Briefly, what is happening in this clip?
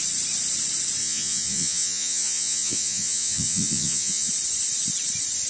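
Air hissing out of a mountain bike's front tyre valve as the tyre is let down to empty. The hiss starts suddenly and slowly fades as the pressure drops.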